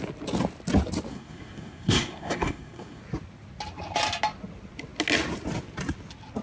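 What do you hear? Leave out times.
Irregular crunching and snapping as people move on loose river gravel and handle firewood at a small campfire, with a few louder snaps scattered through.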